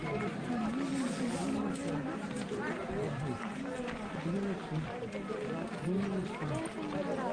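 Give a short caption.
Several men's voices overlapping without a break, a group talking or chanting together while on the move.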